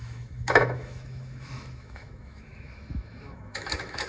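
A pair of scissors snipping thread once, a short sharp cut about two thirds of a second in, over a low steady hum; a small click follows near three seconds.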